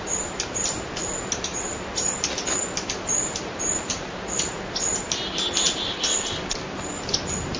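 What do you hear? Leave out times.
Dark-eyed juncos calling.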